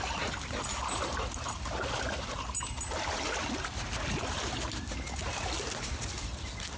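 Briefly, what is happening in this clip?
A wet black dog moving and nosing through undergrowth close by: irregular rustling and short dog noises throughout.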